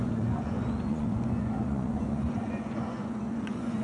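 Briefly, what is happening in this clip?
Small fishing boat's engine under way, a steady low drone that holds an even pitch.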